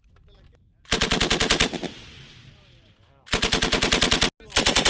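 M240L machine gun firing three short bursts of automatic fire, each just under a second of rapid, evenly spaced shots. The first burst leaves a fading echo, and the last two come almost back to back.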